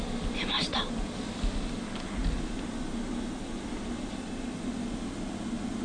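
A quiet room with a steady low hum, a brief soft whisper about half a second in, and a few faint low bumps.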